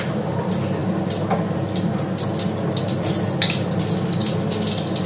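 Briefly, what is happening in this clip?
Cumin seeds sizzling in hot mustard oil in a pan, a steady frying hiss, with several sharp clinks of utensils against the pan.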